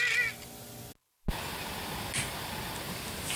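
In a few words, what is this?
singing voice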